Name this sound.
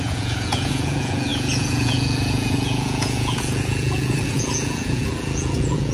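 birds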